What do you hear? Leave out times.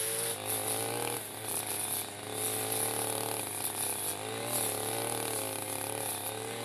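Petrol backpack brush cutter running at high speed with a metal blade cutting tough carpet grass, its engine note wavering up and down as the blade takes the load.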